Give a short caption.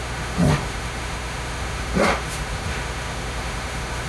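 A dog giving short, sharp play barks at intervals.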